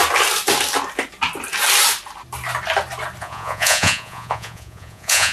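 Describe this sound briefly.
Cardboard packaging rustled, scraped and worked open by hand on a workbench.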